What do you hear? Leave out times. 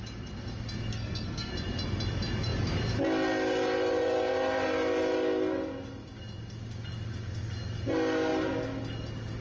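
Air horn of a CSX GE ET44AH diesel locomotive blowing the grade-crossing signal, long, long, short, long.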